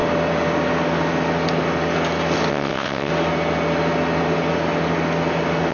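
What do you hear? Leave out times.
Steady mechanical hum of a running motor or fan.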